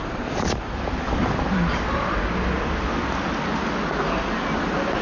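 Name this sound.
traffic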